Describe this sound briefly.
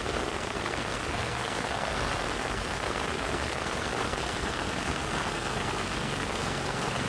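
Heavy rain pouring steadily onto a flooded street and pattering on an umbrella held just overhead.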